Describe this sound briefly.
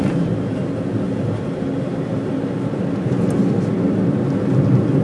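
Car driving at road speed, heard from inside the cabin: steady engine hum and tyre noise.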